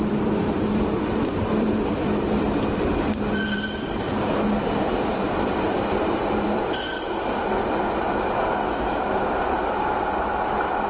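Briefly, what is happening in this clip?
Stadler Variobahn light-rail tram passing through a tunnel.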